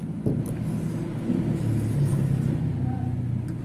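A metal fork clicks once against a plate about half a second in, over a low, steady rumble.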